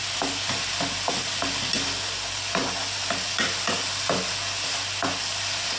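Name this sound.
frying pan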